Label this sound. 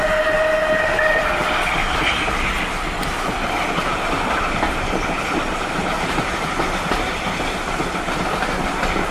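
train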